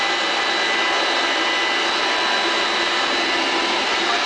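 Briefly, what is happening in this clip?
Homemade gasoline-fuelled ram jet engine running, a leaf blower forcing air into its intake: a loud, steady rushing roar with a steady high-pitched whine on top.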